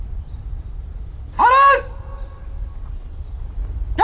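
A single loud shouted military drill command about one and a half seconds in, sliding up in pitch into a brief held vowel and cut off after under half a second, over a faint low background rumble.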